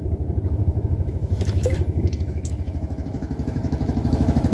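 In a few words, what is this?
engine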